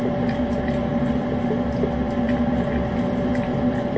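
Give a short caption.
Steady electric motor hum with several fixed tones, unchanging throughout, with faint scattered wet clicks from a cat licking and chewing flaked wet cat food.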